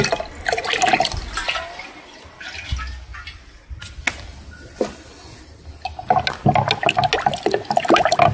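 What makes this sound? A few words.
liquid pouring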